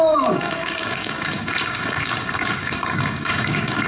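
A voice holding a long note that falls away about half a second in, then an audience applauding with many overlapping claps.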